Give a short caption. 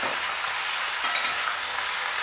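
Chicken and coconut slices sizzling in coconut oil in a brass uruli, a steady frying hiss, while a spatula stirs them. Three sharp knocks.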